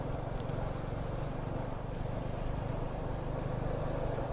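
Suzuki Gixxer SF250's single-cylinder engine running at a steady pace under way, with a steady rushing noise over it.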